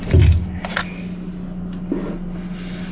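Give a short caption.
Small metal clicks and light rattles of a washer and nut being handled and fitted onto a bolt through an intake bracket.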